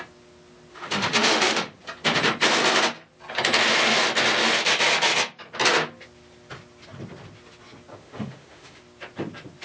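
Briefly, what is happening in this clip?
Handling and fastening noises as a plywood rotisserie jig is fitted against a car's steel body shell: scattered knocks and clunks.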